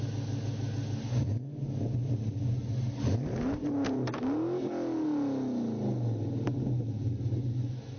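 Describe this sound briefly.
2004 Pontiac GTO's LS1 5.7-litre V8 breathing through long-tube headers, catless mid-pipes and a full aftermarket exhaust, idling steadily and loud at the tailpipes.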